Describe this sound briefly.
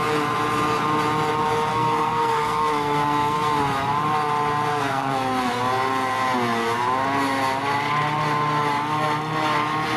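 Tractor engines working under load with a trailed forage harvester chopping and blowing grass into a trailer.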